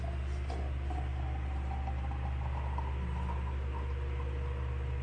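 Hot water poured from a stainless-steel kettle into a glass French press over ground coffee, the pouring note rising faintly as the press fills. A steady low hum runs underneath.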